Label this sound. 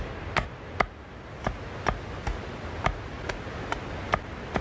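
hatchet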